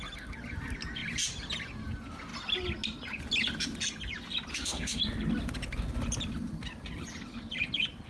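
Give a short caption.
A flock of budgerigars chirping and chattering.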